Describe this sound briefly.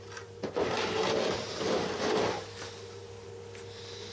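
Sheet-metal cover of a homemade welder case being lifted off and set down on a wooden bench: a couple of light knocks.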